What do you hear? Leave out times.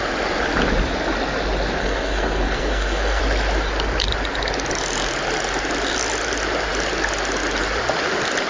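Shallow, gravel-bed river running over a riffle: a steady rush of flowing water.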